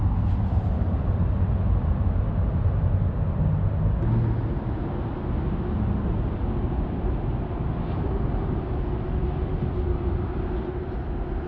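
Steady rumble of highway traffic heard outdoors. A steady hum joins about three and a half seconds in.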